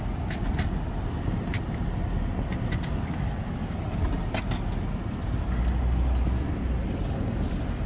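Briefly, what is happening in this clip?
Cars driving past: a steady low rumble.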